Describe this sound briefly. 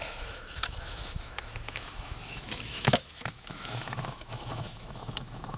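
Handling noise as wires and plastic parts are handled: scattered sharp clicks and soft rustling over a steady low hum.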